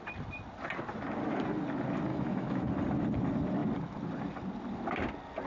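Nissan Elgrand's electric sliding side door closing by remote: two short beeps, a click, then the door motor whirring for about three seconds as the door slides along. A loud thunk about four and a half seconds in as the door shuts and latches, followed by a smaller click.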